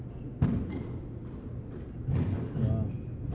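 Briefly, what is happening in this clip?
A squash rally.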